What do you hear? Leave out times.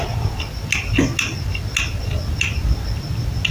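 Small plastic buttons on a mini Bluetooth speaker being pressed: about six quiet, sharp clicks at irregular intervals.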